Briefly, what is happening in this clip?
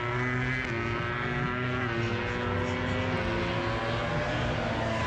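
Several racing motorcycles passing, their overlapping engine notes rising and falling in pitch.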